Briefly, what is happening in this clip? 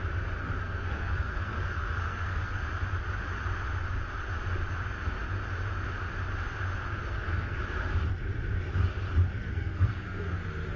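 Onboard riding sound from a motorbike at speed: a steady engine drone under strong wind rush buffeting the camera mic.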